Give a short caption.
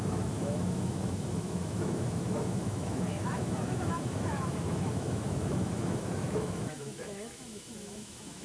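WEDway PeopleMover car running along its track: a steady low hum.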